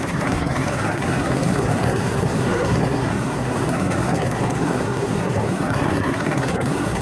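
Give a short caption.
Helicopter hovering low overhead, its rotor and engine running loud and steady.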